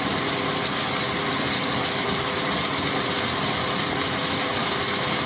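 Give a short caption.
Stone crushing plant running: jaw crusher, vibrating screen and conveyor belts making a loud, steady mechanical din with a constant hum.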